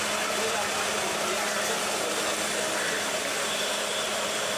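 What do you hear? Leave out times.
A small hatchback car driving slowly away at low engine speed: a faint, steady engine note that fades slightly as the car moves off.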